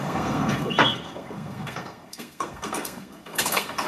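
Handling noises in a wooden horse stall: rustling at first, a sharp metallic clink with a brief ring about a second in, scattered small knocks, and a cluster of louder clicks and knocks near the end.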